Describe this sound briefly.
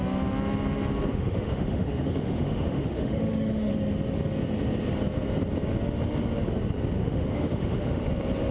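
Sport motorcycle engine at track speed, heard from onboard under heavy wind rush: the revs climb.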